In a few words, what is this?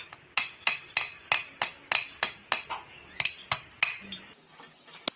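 hammer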